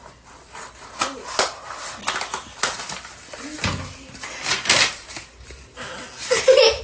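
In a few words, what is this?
paper rustling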